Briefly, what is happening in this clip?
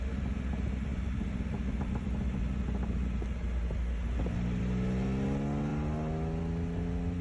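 Can-Am Spyder F3's Rotax 1330 inline three-cylinder engine running loud under way, heard from the rider's seat.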